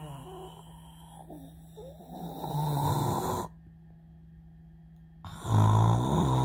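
A small long-haired dog snoring in its sleep: two long snores, the first growing louder until it stops about three and a half seconds in, the second starting near the end.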